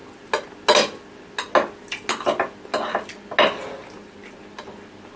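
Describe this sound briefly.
A spoon and fork tapping and scraping on a plate of rice as people eat, in irregular clinks.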